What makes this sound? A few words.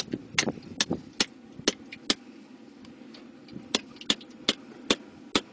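knife striking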